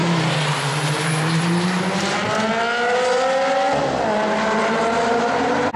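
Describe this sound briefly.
Ferrari 360 Challenge Stradale's 3.6-litre V8 running hard on track, its pitch sliding down and climbing back up several times as it slows and accelerates through the gears.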